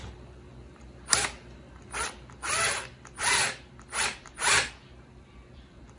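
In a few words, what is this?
drill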